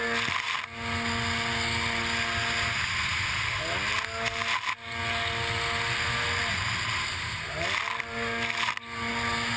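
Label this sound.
jet ski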